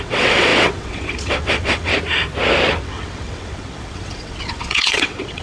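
Close-miked eating: soft breathing through the nose and small mouth clicks, then a single sharp crunch about four and a half seconds in as a tortilla chip loaded with buffalo chicken dip is bitten.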